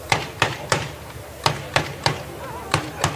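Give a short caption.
Machine gun on the remote weapon station of an Eagle V armoured patrol vehicle firing in short three-round bursts: four bursts.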